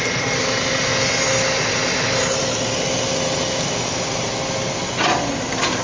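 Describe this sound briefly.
Diesel engines of a backhoe loader and a tracked excavator running steadily while digging.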